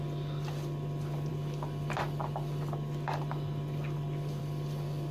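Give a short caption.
A metal spoon stirring salad in a plastic bowl, giving a few sharp clicks against the bowl, over a steady low electrical hum.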